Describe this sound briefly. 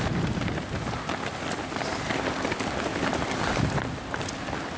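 Running footsteps of many road-race runners on asphalt, a dense patter of shoe strikes that goes on without a break, mixed with the voices of spectators.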